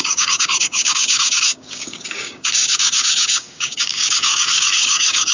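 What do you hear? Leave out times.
Hand-sanding a straight razor's handle scales with a small scrap of sandpaper.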